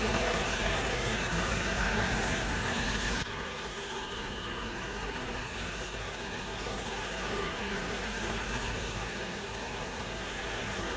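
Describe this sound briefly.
Steady running of heavy diesel engines from the locomotives pushing a rotary snowplow, a constant hum with a low rumble.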